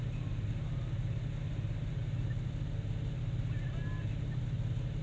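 Heavy diesel engines of a Cat 777E haul truck and a Cat 6020B hydraulic mining shovel running steadily, a deep continuous rumble with no impacts.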